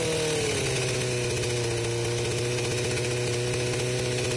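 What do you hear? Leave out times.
2003 Suzuki GSX-R 600's inline-four engine running.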